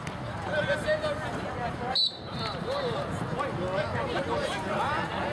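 Spectators' voices chattering on the sidelines, several people talking over one another, with one sharp click about two seconds in.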